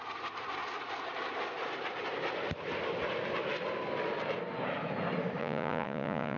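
Jet noise from CF-18 Hornet fighters, twin-engine jets, making a low attack pass, growing louder toward the end. About two and a half seconds in, one sharp bang from a pyrotechnic explosion simulating a bomb strike.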